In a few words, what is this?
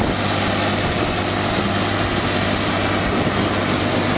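tractor engine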